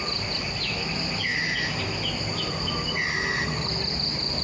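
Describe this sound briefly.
Insects chirping in pulsed high trills that come in short bouts.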